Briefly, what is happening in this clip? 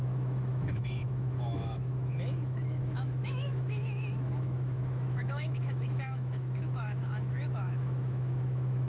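Steady low drone of a car's engine and road noise heard inside the moving cabin, with indistinct voices over it.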